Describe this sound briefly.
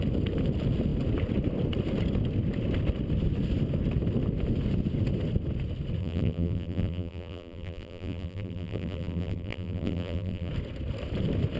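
Wind buffeting a handlebar-mounted camera's microphone as a mountain bike rides fast down a rough dirt trail, with tyre rumble and the odd rattle from the bumpy ground.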